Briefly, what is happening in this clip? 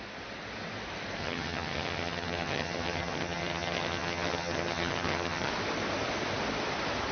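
Shallow stream rushing over a stone-paved bed and small riffles.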